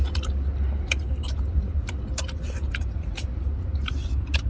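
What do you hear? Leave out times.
Close-up eating sounds of cooked duck: wet chewing, lip-smacking and meat being torn from the bones, heard as many small sharp clicks, over a steady low rumble.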